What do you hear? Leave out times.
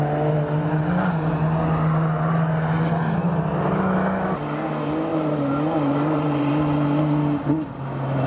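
Engines of GAZ-51 race trucks running hard on a dirt autocross track. The revs climb and fall as the trucks accelerate and change gear.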